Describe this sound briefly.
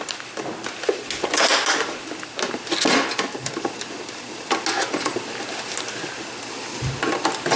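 A small flat screwdriver prying at a toaster's control knob, its blade clicking and scraping against the stainless steel body and the plastic knob.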